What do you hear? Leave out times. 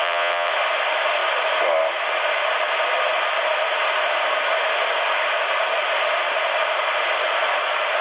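CRT SS 9900 CB radio receiving 27.555 MHz in upper sideband, its speaker giving out steady band hiss with no station coming through clearly.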